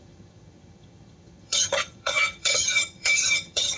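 A spoon scraping and clinking against a glass bowl in a quick run of short strokes starting about one and a half seconds in, scraping out sautéed vegetables.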